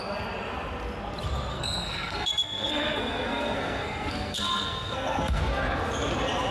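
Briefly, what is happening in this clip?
Ambience of an indoor basketball game in a large echoing hall: players' voices and a basketball bouncing on the hardwood court.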